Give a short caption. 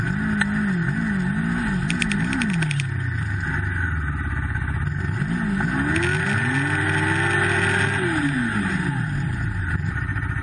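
Turbocharged Yamaha snowmobile engine revving up and down again and again as the throttle is worked in deep snow.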